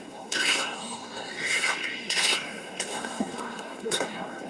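A spatula scraping and clinking against an iron kadai while stirring and turning fish in a simmering curry: about half a dozen scrapes and knocks, some with a brief metallic ring.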